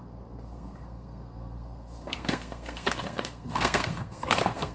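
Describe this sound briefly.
Milk poured from a carton into a plastic blender jar.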